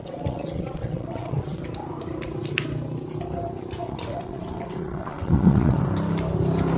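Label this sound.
vehicle engine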